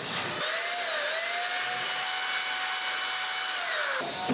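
An electric power tool motor starts about half a second in, runs for about three seconds with a steady high whine over a hiss, then winds down near the end.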